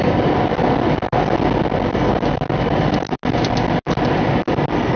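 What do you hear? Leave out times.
Singapore Circle Line MRT train running through a tunnel, heard from inside the car by the doors: a steady, loud rumble of wheels on rail with a faint motor hum.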